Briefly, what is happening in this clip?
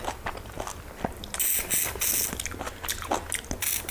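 Close-up eating sounds: biting and chewing a curried piece of meat off the bone by hand, a run of wet smacks and small crunching clicks.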